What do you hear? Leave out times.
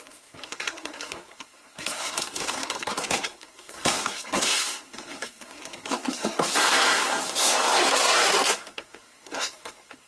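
Cardboard packaging handled by hand: flaps rubbing and folding open, with scrapes and light taps coming and going.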